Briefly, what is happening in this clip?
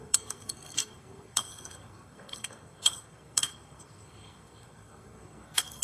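A metal spoon clinking and tapping against ceramic plates, scraping chopped onion off a small plate: a string of sharp, separate clicks in two runs.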